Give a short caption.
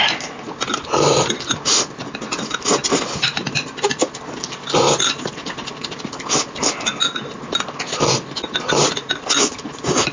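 People eating noodles: chopsticks clicking and scraping on a plate and a cup, with slurping and chewing, heard as scattered short clicks and soft mouth sounds.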